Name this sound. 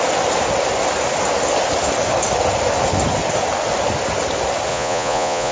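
rain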